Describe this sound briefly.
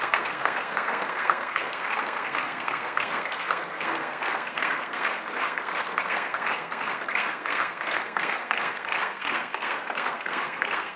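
Audience applauding.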